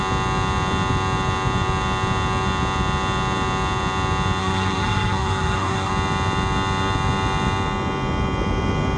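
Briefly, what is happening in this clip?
Formula single-seater racing car's engine heard from the onboard camera, held at high revs at full throttle. The steady, high engine note drops in pitch at each upshift, several times.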